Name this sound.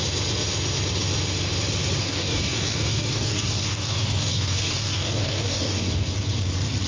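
freight train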